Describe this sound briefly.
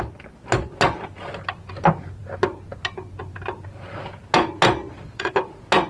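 Irregular sharp metal clicks and clinks with bits of rustling, from hand tools and parts being handled during A/C compressor clutch work.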